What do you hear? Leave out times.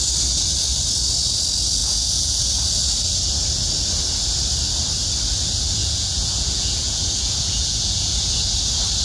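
Summer chorus of cicadas and grass insects.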